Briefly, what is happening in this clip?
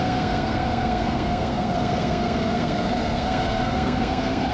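DJI FPV drone's motors and propellers whining steadily.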